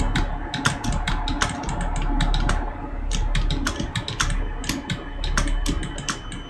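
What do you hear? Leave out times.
Computer keyboard keys and mouse buttons clicking in quick, irregular runs throughout, over a steady low hum.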